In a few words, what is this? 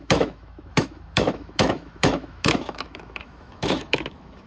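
mallet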